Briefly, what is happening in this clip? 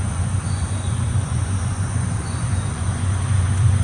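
Night-time outdoor ambience.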